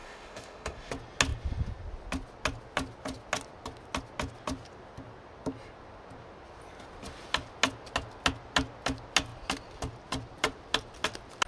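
Axe chopping wood off the belly of a wooden rabbit stick, removing mass in light, quick strikes of about four a second. There are two runs of strikes with a pause of about two seconds between them. A short rush of wind noise comes near the end.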